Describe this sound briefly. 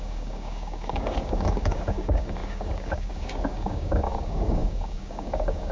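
Rustling, clicks and knocks of a suit and its gear rubbing close to the microphone, over a steady low hum.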